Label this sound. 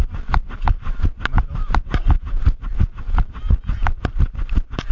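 footsteps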